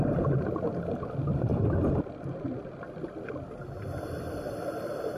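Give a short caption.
Underwater sound through a camera housing.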